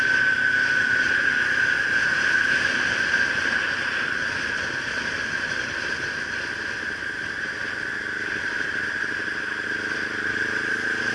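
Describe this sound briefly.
Kawasaki Ninja 300's parallel-twin engine running under way in traffic, with rushing wind and road noise. A high steady whine runs throughout.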